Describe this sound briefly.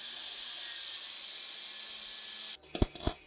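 Power tools grinding rust off old steel gun parts, in three edited takes.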